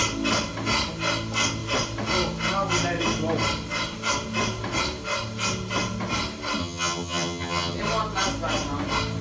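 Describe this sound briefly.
Homemade paddle-wheeler steam engine running on compressed air instead of steam.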